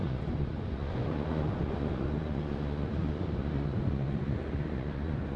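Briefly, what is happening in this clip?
Airbus A380's four turbofan engines running at low thrust as the jet taxis: a steady, unchanging jet rumble with a thin high whine riding on top.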